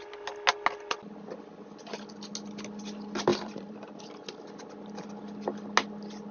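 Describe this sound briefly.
Light handling of leather pieces, a paper pattern and tools on a cutting mat.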